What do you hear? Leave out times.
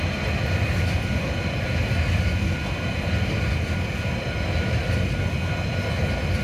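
Container wagons of a freight train rolling past over the rails.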